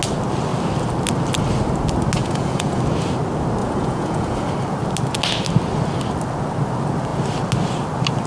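Campfire crackling, with scattered sharp pops and snaps at irregular moments over a faint steady hiss; the loudest pop comes a little before five and a half seconds in.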